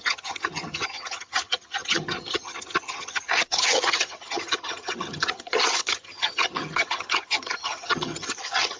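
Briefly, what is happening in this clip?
Giant panda chewing a bamboo shoot: a fast, irregular run of crunches, some louder than others.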